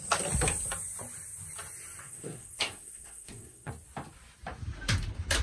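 A door being handled: a series of knocks and clicks from the latch and frame, with the loudest cluster near the end, over a steady hiss.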